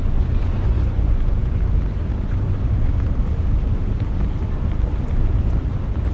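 Steady rain falling on wet stone paving, with scattered drops ticking, over a steady low rumble.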